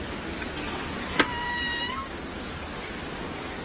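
Steady murmur of a large ice arena. About one and a half seconds in comes a sharp click, followed at once by a short, high squeak lasting under a second that rises slightly at its end.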